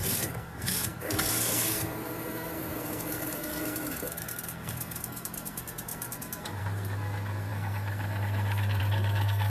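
MP5i inkjet printer's print-head carriage making quick back-and-forth passes, each a loud swish, then driving off along its rail partway through the print, which the owner reports as the carriage running all the way to the side mid-print. A run of fast ticks follows, then a loud steady low hum from about six and a half seconds in.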